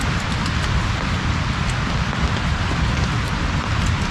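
Steady rain pattering, with scattered sharp ticks of drops.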